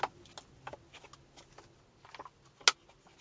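Books being shifted and set down on a bookshelf: a few light knocks and shuffles, the loudest about three seconds in.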